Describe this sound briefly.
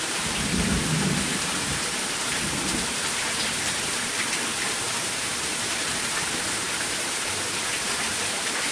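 Heavy rain pouring steadily in a thunderstorm.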